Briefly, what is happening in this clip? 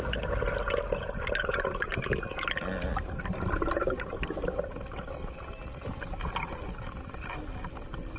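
Underwater sound picked up by a submerged camera: a steady low rumble of moving water.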